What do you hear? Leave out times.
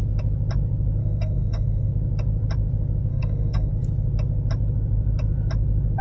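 Ram TRX's supercharged 6.2-litre V8 idling steadily.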